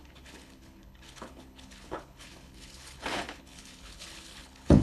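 Clear plastic wrapping on a truck running board crinkling in short bursts as the board is lifted and handled, then a single heavy thump near the end as the board knocks against something.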